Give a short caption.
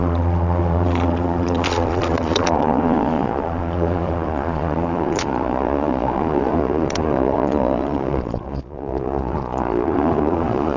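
Army helicopter flying overhead.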